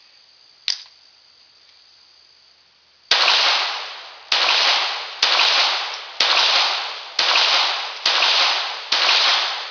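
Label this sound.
pistol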